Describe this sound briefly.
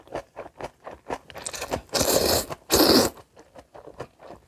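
Close-miked eating: crisp chewing crunches of spicy kimchi, broken by several longer noisy slurps of noodles.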